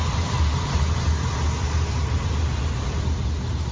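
Deep, steady rumbling drone from the documentary's soundtrack, with a faint thin high tone held above it.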